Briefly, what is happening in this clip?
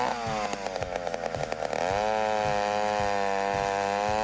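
Antique bow-bar chainsaw cutting slices off a log at full throttle: the engine pitch sags as the chain bites into the wood and climbs back as it clears, several times over.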